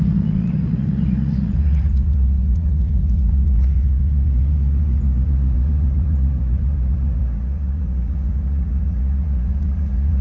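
A 2016 Ford Mustang GT's 5.0-litre Coyote V8 with a custom Borla exhaust idling with a steady, low rumble, its note shifting slightly about one and a half seconds in.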